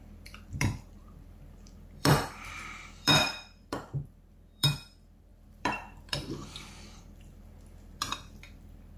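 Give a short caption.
Metal spoon clinking and scraping against a ceramic bowl while rice and braised pork are stirred and scooped. About a dozen irregular clinks, each ringing briefly.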